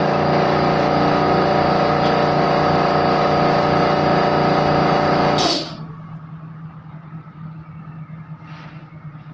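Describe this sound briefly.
Small air compressor running steadily for spray varnishing.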